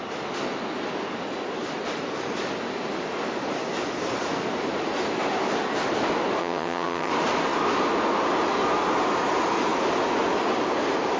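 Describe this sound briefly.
Budd R32 subway train pulling out of an underground station and running past, its wheels clattering over rail joints as it gathers speed.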